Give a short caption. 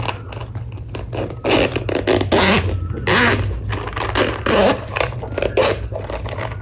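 Moulded hard-shell pencil case being handled and unzipped.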